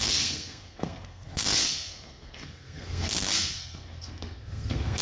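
Taser stun gun sparking in four short crackling bursts, roughly one every one and a half to two seconds, each cutting in sharply and then tailing off.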